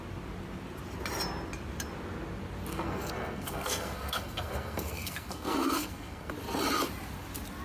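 Several uneven scraping strokes of a hand tool working a piece of pine, the two loudest in the second half.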